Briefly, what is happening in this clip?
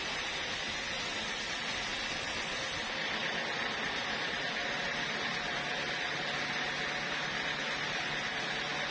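Homemade band sawmill running, its blade cutting lengthwise through a teak log: a steady, even sawing noise.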